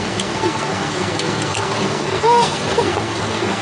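Steady low rumble with a hum running under it, and a short pitched sound that rises and falls about two and a half seconds in.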